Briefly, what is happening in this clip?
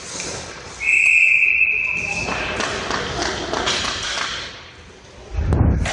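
Hockey referee's whistle.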